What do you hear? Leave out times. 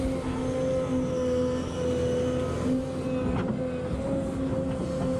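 Volvo EC220E excavator's diesel engine running steadily under work. It gives a continuous hum with a tone that wavers slightly in pitch as the machine works.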